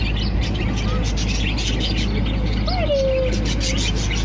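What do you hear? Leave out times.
A flock of budgerigars in an aviary chattering continuously in rapid high chirps, with a few lower falling calls in between.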